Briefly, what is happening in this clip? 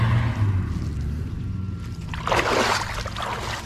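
Water pouring and trickling off a cast net as it is hauled out of a muddy ditch.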